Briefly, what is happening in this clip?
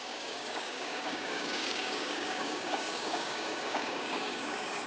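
Electric train running along the track: a steady rumble with a thin steady whine above it and a handful of sharp clicks from the wheels.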